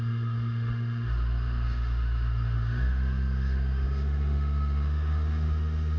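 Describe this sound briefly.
Swamp Dawg RC airboat's motor and air propeller running close to the microphone.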